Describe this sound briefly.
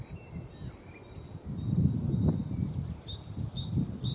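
Songbirds singing: scattered chirps.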